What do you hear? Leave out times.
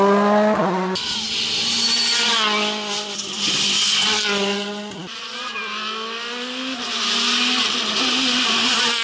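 Turbocharged four-cylinder World Rally cars at full speed on tarmac, one after another: engines revving up and dropping sharply through gear changes as each car brakes into and accelerates out of corners. Tyres squeal at times.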